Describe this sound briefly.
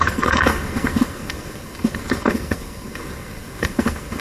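Mountain bike rolling down a loose gravel trail: irregular clattering and knocking from the bike over the stones.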